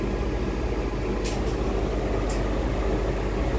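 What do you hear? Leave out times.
Steady hum and rumble inside an air-conditioned Indian Railways ICF coach.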